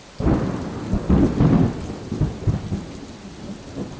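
A thunderclap breaking suddenly about half a second in, then rolling rumble that swells again after a second and slowly dies away.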